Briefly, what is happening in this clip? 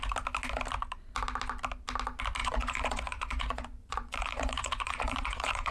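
Fast continuous typing on a GK61X 61-key mechanical keyboard with Tangerine switches lubed with Krytox 205g0 and a foam mod: a dense run of keystrokes.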